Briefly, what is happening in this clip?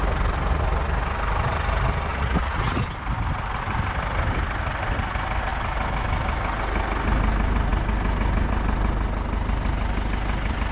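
Fendt tractor's diesel engine running steadily, picking up speed now and then as the front loader's hydraulics lift and tip a bundle of firewood. A few sharp clanks from the loader and bundler.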